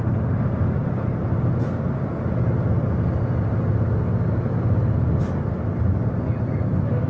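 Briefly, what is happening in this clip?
A road vehicle's engine and tyre noise heard from inside the cabin while driving on a winding highway: a steady low rumble.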